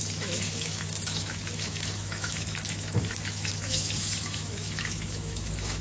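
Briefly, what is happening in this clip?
Hot oil in a wok sizzling and crackling around deep-fried tofu nuggets as they are lifted out to drain, with scattered sharp pops over a steady hiss.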